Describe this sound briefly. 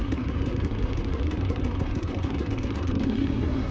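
Dirt bike engine running on a wooded trail ride, its revs shifting up and down with the throttle.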